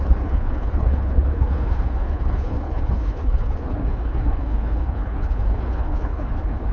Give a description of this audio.
Neon light from the café des artistes, it was a bit too high so microphones arent as close as I wanted them to be, I will go back there with a boom pole. PCM-M10, internal microphones.